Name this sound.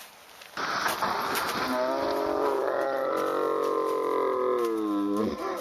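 human voice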